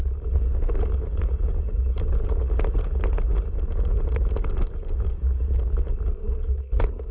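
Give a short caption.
Heavy wind buffeting on the microphone of a handlebar-mounted camera as a 2014 Breezer Repack Team mountain bike descends a dirt trail at speed, with tyre noise and frequent sharp clicks and knocks from the bike rattling over bumps.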